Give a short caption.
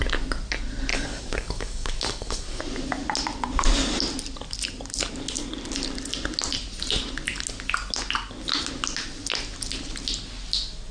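Wet ASMR mouth sounds made right up against the microphone.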